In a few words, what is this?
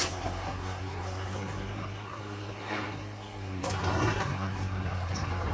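model construction vehicle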